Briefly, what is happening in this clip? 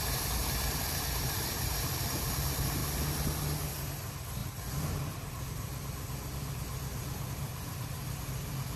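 Carbureted Chevrolet V8 in a Chevy Nova being test-fired after a top-end rebuild.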